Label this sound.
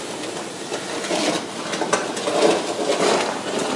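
shovel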